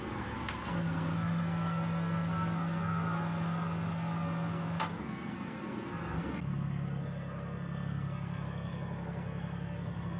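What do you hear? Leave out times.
Diesel engine of a tracked armoured vehicle fitted with a dozer blade, running steadily while the blade is worked. Its pitch shifts a few times.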